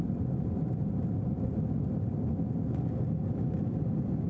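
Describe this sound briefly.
Steady cabin noise inside an Airbus A321-200 airliner: the twin jet engines and airflow make an even low rumble, with a faint steady hum above it.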